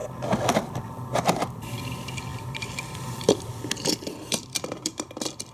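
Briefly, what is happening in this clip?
Diecast toy cars rattling along a plastic Hot Wheels track and car-wash playset, with plastic parts clicking and clacking as they are handled.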